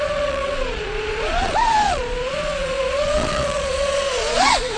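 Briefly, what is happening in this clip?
An FPV freestyle quadcopter's brushless motors and propellers make a steady whine.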